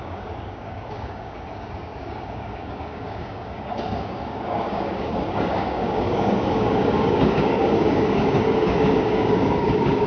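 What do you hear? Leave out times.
Keisei 3000-series electric train pulling into the station and braking to a stop.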